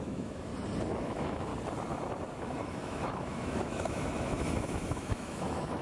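Wind rushing over the microphone at downhill speed, over a steady rumble of wheels rolling on rough asphalt.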